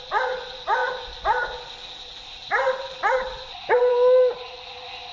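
Coon dog barking treed at a raccoon up in the trees: about seven short barks, then one longer drawn-out bawl about four seconds in.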